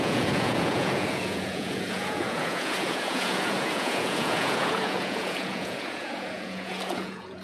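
Artificial waves in a wave pool rushing and washing over the shallows, a loud surging wash that eases off near the end, with a faint steady low hum underneath.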